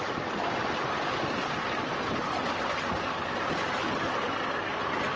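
Boat underway: an outboard motor running steadily under a continuous rush of wind and water noise.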